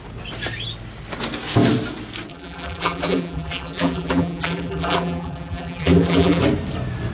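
Metal clanks and scraping as the rusty sheet-metal seat and fuel tank assembly of a 1957 Case 320 Terratrac bulldozer is wrestled into place, with a sharp knock about one and a half seconds in and another about five and a half seconds in.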